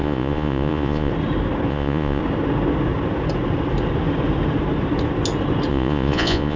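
A few short, faint plastic clicks as the ink tubes and their clip are worked loose from an Epson L130 inkjet printer's ink tank unit, over a steady background hum.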